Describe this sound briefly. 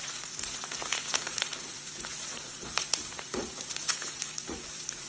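Onions, whole spices and curry leaves sizzling in mustard oil in a non-stick frying pan over low heat, with scattered pops and crackles as the curry leaves spatter. A silicone spatula stirs and scrapes through the mixture, giving a few soft knocks.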